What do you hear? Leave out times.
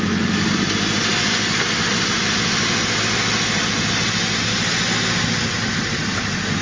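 JCB 3CX backhoe loader's hydrogen-fuelled internal combustion engine running as the machine drives and works its loader bucket. Its pitch rises and falls a few times with the work.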